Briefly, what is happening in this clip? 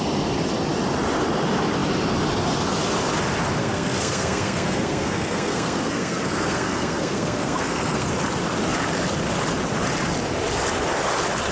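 Ocean surf washing in foamy shallows around the listener, with wind buffeting the microphone; a steady, loud rush of water.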